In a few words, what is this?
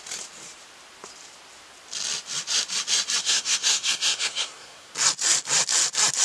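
hand saw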